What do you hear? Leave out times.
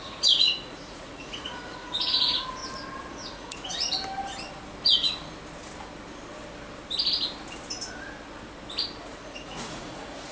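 Caged finches calling.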